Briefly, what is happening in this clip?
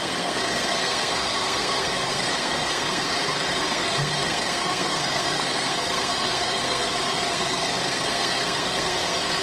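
Comet 9" x 42" vertical milling machine's spindle running.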